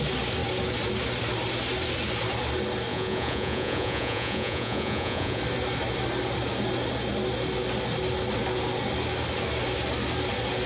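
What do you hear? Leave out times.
Electric dog clippers with a #4 blade running steadily as they are worked through a dog's curly coat: a constant hum over a steady rushing noise.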